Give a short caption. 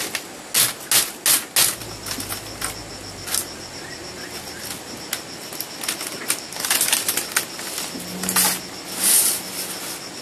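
Split bamboo strips rustling, slapping and clacking against each other as they are woven by hand into a flat lattice panel. The clacks come irregularly.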